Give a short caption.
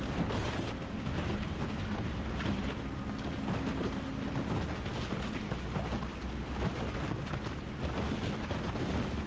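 REB-2 two-ram scrap baler running steadily.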